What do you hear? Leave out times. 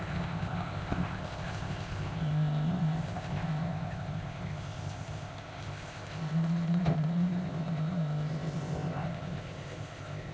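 Vintage saloon car engine running at low speed while the car manoeuvres, its revs rising and falling again several times.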